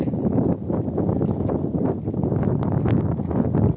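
Strong wind buffeting the microphone: a loud, rough, unsteady rushing noise.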